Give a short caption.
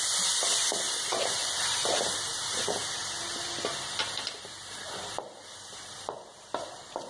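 Shallots, ginger, garlic, green chillies and curry leaves sizzling in hot coconut oil in a metal frying pan.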